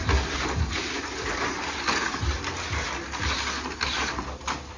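Tamiya Mini 4WD cars running on a plastic track: small motors and gears whirring, with frequent rattling clicks.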